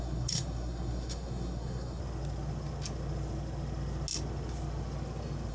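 Small lock pins being worked out of a lock cylinder's plug and set into a plastic pin tray: a few light clicks and ticks, the sharpest about half a second and about four seconds in, over a steady low hum.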